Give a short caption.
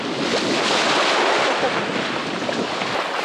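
Sea water sloshing and splashing against a sailboat's hull, with wind on the microphone.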